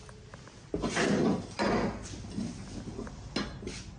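Broken aluminium climbing and rescue hardware being handled on a plywood bench. A scrape comes about a second in, then one sharp metal clink and a few lighter knocks.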